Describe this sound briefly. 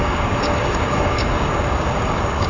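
Boeing 777-300's twin jet engines at takeoff power, heard far off as a steady low rumble with a faint whine, as the airliner lifts off and climbs away.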